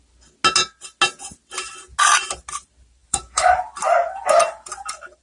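Metal scissors clicking and tapping against a tin jar lid: an irregular run of short, sharp clicks.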